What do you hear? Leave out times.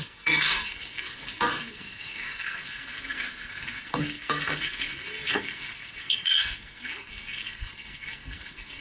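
A metal spatula scraping and knocking against a steel wok in irregular strokes as eggplant in sambal is stir-fried, over steady sizzling from the pan.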